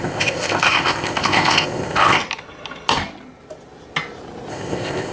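Keurig K-Café single-serve coffee maker being handled: a string of plastic clicks and knocks as the K-cup pod is seated and the brewer's lid is pressed shut, with the sharpest snap about two and a half seconds in.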